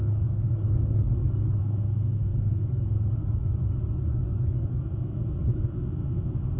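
A loud, steady low rumble with a noisy hiss over it.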